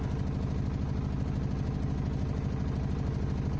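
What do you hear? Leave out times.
Motor of a wooden boat running steadily at speed, with water rushing and splashing along the hull.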